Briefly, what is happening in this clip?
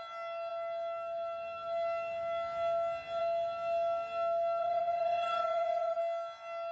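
Federal Signal 2001-SRN rotating outdoor warning siren sounding its full-alert steady tone.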